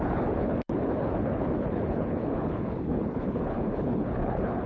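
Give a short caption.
Heavy wind buffeting the action camera's microphone during a fast downhill run, a steady loud rumble.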